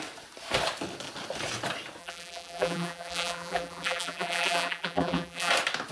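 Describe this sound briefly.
Irregular knocks, clicks and rustling from a canister vacuum cleaner being handled while its motor is off.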